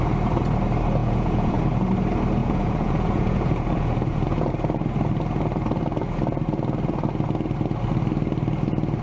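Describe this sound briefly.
Cessna 172M's four-cylinder Lycoming engine and propeller running steadily at low taxi power, heard from inside the cabin.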